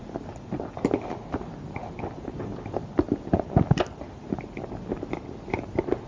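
Close-miked eating sounds: irregular chewing and crunching clicks, several a second, with the loudest crunches a little past the middle.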